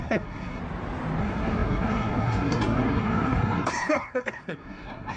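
Steady low hum of outdoor traffic and machinery. Short bits of voice come just after the start and again about four seconds in, where the hum drops quieter.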